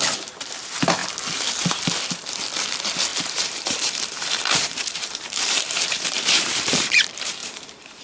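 Clear plastic bag crinkling and rustling while a handheld oscilloscope is worked out of it, with small handling knocks. It dies away near the end.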